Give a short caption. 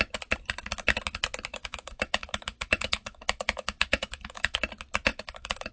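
Redragon K530 mechanical keyboard with Gateron Milky Yellow linear switches and XDA dye-sub PBT keycaps, dampened with the Tempest mod, switch pads and felt, typed on continuously.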